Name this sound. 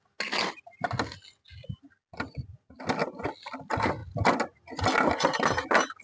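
pigeon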